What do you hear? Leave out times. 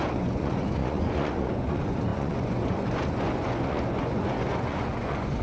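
Royal Enfield Himalayan's single-cylinder engine running under way on a dirt road, mixed with steady wind and road noise.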